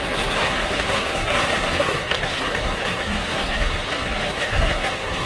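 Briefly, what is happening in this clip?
Loaded shopping cart rattling as it is pushed along a concrete sidewalk.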